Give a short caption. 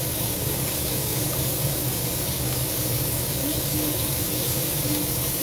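Crab pieces frying in a wok with a steady sizzle, over a steady low hum and a few faint clicks.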